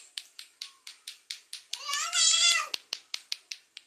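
A baby's high, wavering squeal lasting nearly a second, about two seconds in, over rapid, even clacking of about five clicks a second that stops near the end.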